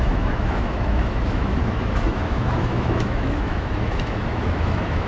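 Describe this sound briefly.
City street ambience: a steady low rumble of road traffic with a general background hiss of the street and a few faint ticks.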